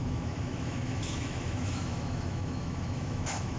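Steady low hum of salon fans running, with three brief, sharp high hissing sounds from the hairdressing work, about a second or two apart.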